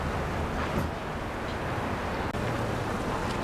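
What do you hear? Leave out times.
Steady outdoor background noise with a low hum underneath and a few faint clicks, the rushing typical of wind on the microphone.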